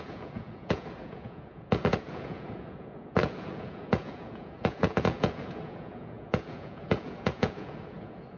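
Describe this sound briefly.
Fireworks display.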